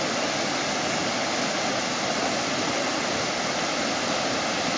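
Muddy floodwater rushing in a steady torrent over the edge of a low concrete road crossing and churning below it.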